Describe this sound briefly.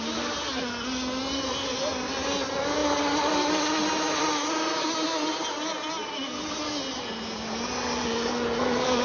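Small two-stroke glow (nitro) outboard engine of an RC tunnel-hull boat, an OS 21XM 3.5 cc, running at high revs with a high, buzzing note.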